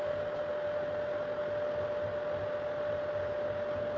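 Anycubic Kobra 3 Combo 3D printer restarting after a firmware update: a steady hum holding one unchanging tone over a hiss, with a single sharp click near the end.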